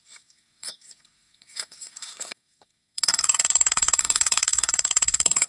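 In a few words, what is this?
hiss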